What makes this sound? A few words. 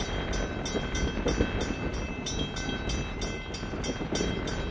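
train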